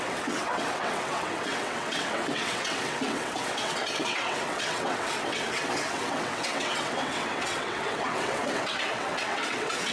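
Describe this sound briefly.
Egg and noodles for pad thai frying in a wok over a gas burner: a steady sizzle, with frequent scrapes and clinks of a metal spatula and ladle against the wok.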